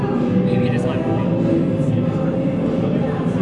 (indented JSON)
{
  "title": "UMC Glennmiller Ballroom - VSA Prepares for their Tet Show",
  "date": "2013-02-02 16:55:00",
  "description": "The Vietnamese Student Association of Boulder prepare for their annual Lunar New Year Show (Tet Show).",
  "latitude": "40.01",
  "longitude": "-105.27",
  "altitude": "1660",
  "timezone": "America/Denver"
}